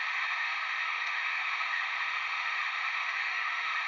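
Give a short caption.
Sony ICF-2001D receiver's speaker giving a steady static hiss as it is tuned down through the airband, with no aircraft transmission on frequency.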